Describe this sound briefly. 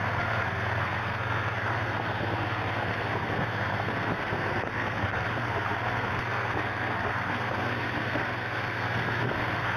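Motorboat engine running steadily under way, a low hum under the loud rush and hiss of its churning wake.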